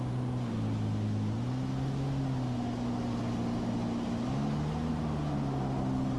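Jet ski engine running hard at speed, its pitch dipping and rising a few times as the throttle changes.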